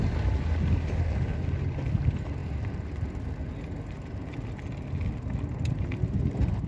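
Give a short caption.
Bicycle being ridden on a road, heard from the handlebar: steady rumble of tyres and frame with wind on the microphone, and a few sharp rattling clicks from the bike.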